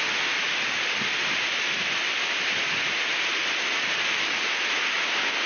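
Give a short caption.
Hurricane wind and heavy rain.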